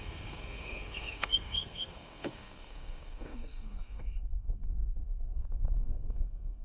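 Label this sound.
nature ambience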